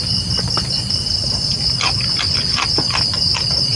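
Crickets trilling steadily at night, a continuous high pulsing chirr. About halfway through, five short sharp clicks come in an even run.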